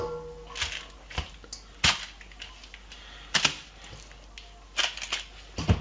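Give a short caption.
Aluminium foil lining a baking tray crinkling and rustling in short, irregular bursts as raw marinated chicken pieces are laid onto it, with a few sharp clicks.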